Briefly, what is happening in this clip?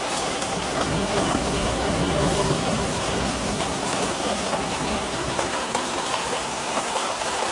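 Steady rain falling, with two low rolls of thunder.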